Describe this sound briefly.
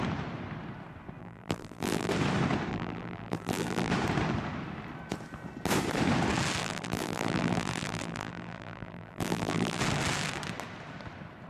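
El Gato Sonora 25-shot salute battery firing shot after shot.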